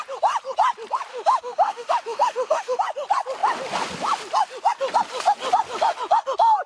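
Ducks quacking in a rapid, unbroken run of short calls, with a splash of water about three and a half seconds in.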